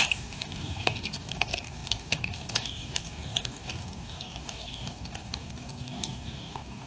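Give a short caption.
Dog chewing raw beef ribs, its teeth crunching and cracking the rib bones in scattered sharp crunches.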